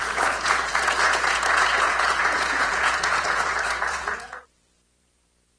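Audience applauding with dense clapping, cut off abruptly near the end.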